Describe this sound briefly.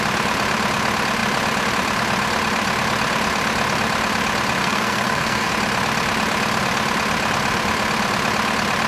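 Mercedes-Benz Atego fire engine's diesel engine running steadily with a constant hum, no revving.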